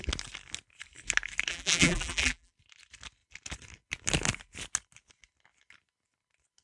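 A small wrapper crinkled and torn right against a sensitive microphone, in irregular bursts of crackling for about five seconds, then quiet.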